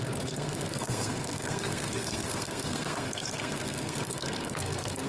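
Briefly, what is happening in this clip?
A thin stream of water pouring from a bamboo spout into a small water-filled bowl pond: a steady trickling splash.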